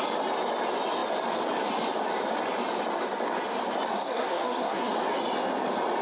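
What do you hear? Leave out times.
Coaches of the Mumbai Rajdhani Express passing close by at speed: a loud, steady rush and rattle of wheels on rail.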